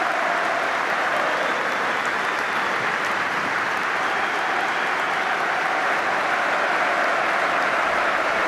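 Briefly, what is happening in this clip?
Large football stadium crowd clapping steadily and unbroken: a minute's applause held as a tribute.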